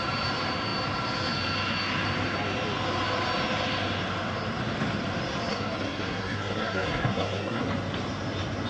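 Airbus A330-200's twin Pratt & Whitney PW4000-series turbofans running at a steady low taxi thrust: a jet rush with a fixed high whine as the airliner rolls slowly onto the runway.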